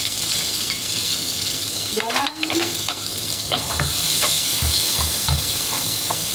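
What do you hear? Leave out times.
Beef and freshly added vegetables sizzling in olive oil and butter in a frying pan on a gas burner, with clicks and knocks from a spatula stirring the pan.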